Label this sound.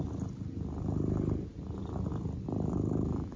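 cat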